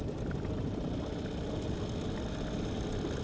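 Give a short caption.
Mercury outboard motor running steadily at slow trolling speed on a small inflatable boat, with water washing along the hull.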